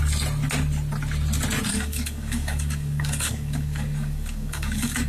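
Small plastic clicks and taps from hands fitting wire connectors and plastic parts inside a model robot kit, irregular throughout, with three sharper clicks standing out.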